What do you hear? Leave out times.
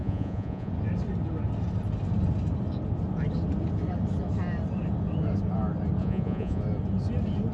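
Car cabin at highway speed: steady low rumble of road and engine noise, with faint indistinct voices underneath.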